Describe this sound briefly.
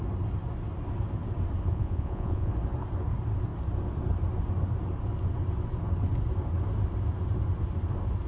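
Steady low rumble of a car's road and engine noise heard from inside the cabin while cruising on a freeway.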